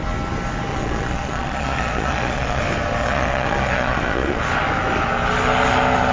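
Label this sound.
paramotor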